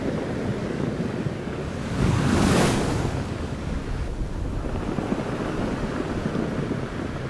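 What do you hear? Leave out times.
Gentle sea waves breaking and washing up a sandy beach.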